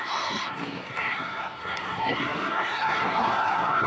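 Many voices shouting and yelling over one another: sideline players and spectators cheering a play in progress on the football field.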